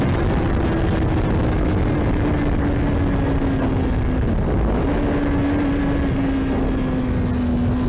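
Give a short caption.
Kawasaki Ninja ZX-6R inline-four engine at speed on track, under heavy wind rush on the helmet microphone.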